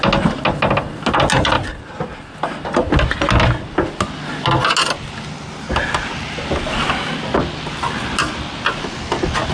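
Irregular knocks, clanks and clicks of someone climbing a ladder with metal treads up onto a boat deck, steps and hands striking the rungs, loudest in the first half.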